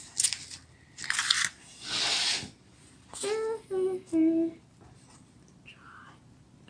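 Paper baking liner crinkling and tearing as it is peeled off a small bread roll, in a few crackly bursts. A little after halfway there are three short hummed 'mm' sounds of someone tasting.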